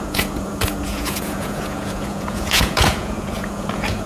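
Tarot cards being handled and laid down on a table: a few faint flicks, then two sharp card snaps close together, about three-quarters of a second apart, a little under three seconds in.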